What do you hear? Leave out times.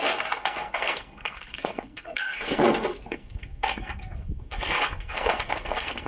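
A steel shovel digging into a pile of crushed stone and tipping the loads into a wheelbarrow: irregular crunching scoops and stones clattering into the barrow.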